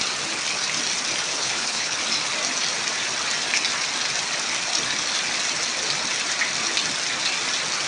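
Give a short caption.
Steady rain falling, an even noise of drops that holds without letup.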